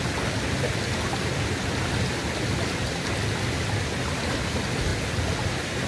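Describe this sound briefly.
Shallow rocky stream running steadily.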